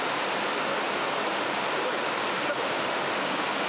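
Waterfall and rapids of a mountain stream pouring over rocks: a steady rush of water with a brief dip in level about two-thirds of the way through.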